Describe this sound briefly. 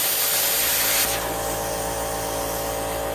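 Hypertherm Powermax45 plasma cutter cutting circular holes in steel plate.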